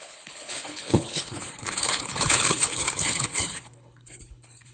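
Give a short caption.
Count Chocula cereal poured from its box into a bowl.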